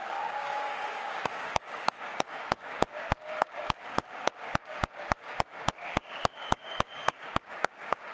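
Audience applause that settles, about one and a half seconds in, into rhythmic clapping in unison at about three claps a second.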